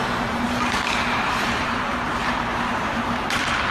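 Ice hockey rink sounds: skate blades scraping and gliding on the ice over a steady low hum, with sharp clacks of hockey sticks on pucks about a second in and again near the end.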